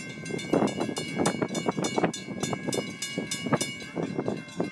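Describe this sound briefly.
Grade-crossing warning bell ringing rapidly and steadily while the crossing gates are down, warning of an approaching train. Irregular low rumbles come and go beneath it.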